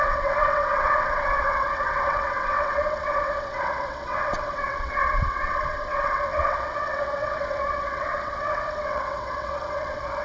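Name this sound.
hound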